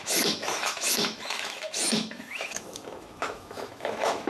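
Hand vacuum pump drawing the air out of a vacuum storage bag: quick plunger strokes, each a short hiss that rises and falls in pitch, about two a second, thinning out after about two seconds. Plastic bag rustling and light clicks follow.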